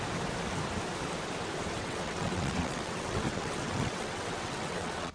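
Steady rushing of Paradise Falls, a waterfall spilling into a rock pool, cutting off abruptly near the end.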